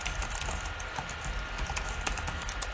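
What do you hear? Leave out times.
Typing on a computer keyboard: runs of quick key clicks.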